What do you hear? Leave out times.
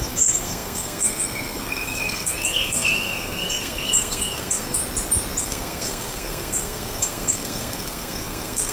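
Serra das Lontras treehunter (an undescribed Heliobletus species) calling.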